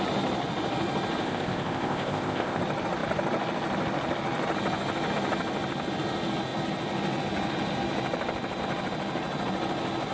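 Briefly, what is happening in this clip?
Steady engine-and-rotor hum of a rotorcraft in flight.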